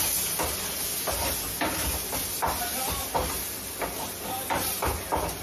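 A dozen or so sharp clicks and knocks of kitchen containers and utensils being handled, over a steady hiss.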